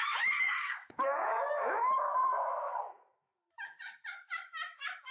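A woman's voice lets out a loud, drawn-out, high-pitched cry in two stretches lasting about three seconds. After a brief pause come rapid bursts of laughter.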